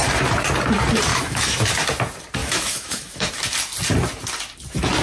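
Paper and gift bags rustling and crinkling as they are handled, with a few sharp small clicks.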